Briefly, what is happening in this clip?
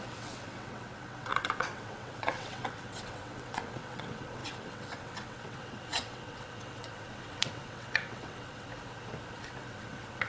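Small screwdriver working screws out of a vacuum cleaner motor's diffuser plate: scattered light clicks and metallic ticks.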